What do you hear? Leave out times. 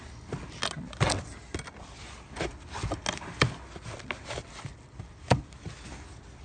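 Flat metal pry bar scraping and prising crumbly rotted wood out of a window sill: irregular scrapes, knocks and crunches.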